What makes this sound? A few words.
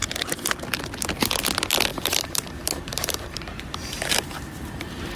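squirrel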